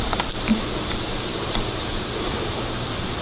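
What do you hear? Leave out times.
Steady high-pitched trilling of insects in the grass.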